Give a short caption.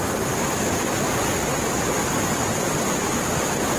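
Mountain stream running fast and full after heavy rain, a steady, unbroken rush of water.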